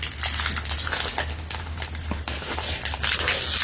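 Foil wrapper of a Pokémon Guardians Rising booster pack crinkling and tearing as the pack is opened, with a louder stretch of crackling near the end.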